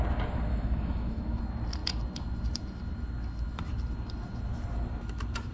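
Scattered small clicks and taps of a nut driver and the plastic twist-grip throttle housing as the housing is screwed back together on the handlebar, over a low steady rumble.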